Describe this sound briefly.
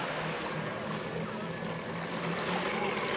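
Jet ski engine running steadily over a broad hiss, towing a rider up onto a board.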